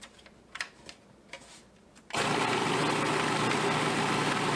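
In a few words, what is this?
food processor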